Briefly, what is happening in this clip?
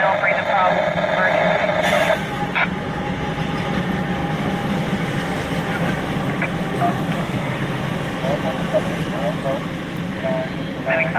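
Tinny, narrow-band radio voices chattering for the first part.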